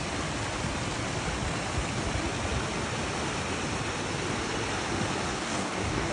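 Artificial rock waterfall cascading into a pond: a steady rush of falling water.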